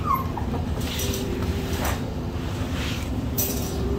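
Three-week-old puppies giving a few short, high whimpers, mostly near the start, over soft rustling.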